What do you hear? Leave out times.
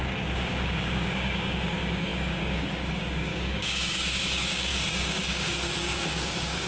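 Freight train, hauled by a diesel locomotive, rolling across a level crossing, with an even low rhythmic running throughout.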